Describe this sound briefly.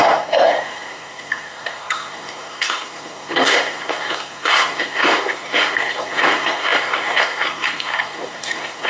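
Close-miked eating sounds: a metal fork clinking and scraping on a plate, with chewing of fries and pierogies.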